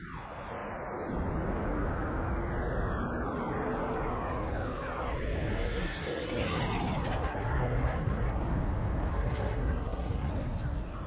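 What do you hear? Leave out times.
Heavy wind rumble on the microphone of a camera riding on a moving bicycle, mixed with the noise of city street traffic.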